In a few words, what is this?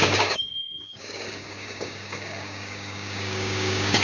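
ultrasonic welder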